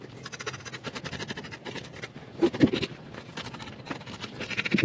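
Serrated knife scraping the scales off a snapper on a cleaning table: a quick run of short, faint scratchy strokes, with a couple of dull knocks about three seconds in.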